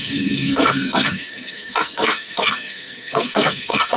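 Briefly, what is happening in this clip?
A metal spoon clinks and scrapes against a glass bowl while dry spice powder is mixed.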